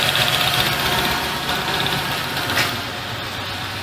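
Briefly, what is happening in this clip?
Ford Ranger 4.0L V6 idling with an even, fast pulsing beat, running on a cylinder that misfires because of a bad spark plug.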